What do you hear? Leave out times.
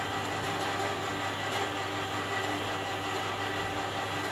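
Electrically driven profile pipe bender (Tsepon Master on a direct-drive frame) running steadily, its motor and rollers drawing a square steel tube through and rolling it into a ring. A steady mechanical hum with several steady tones over it.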